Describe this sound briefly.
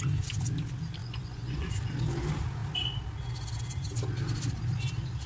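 Knife cutting carrot and okra held in the hand over a steel bowl: a run of small, irregular clicks and snicks.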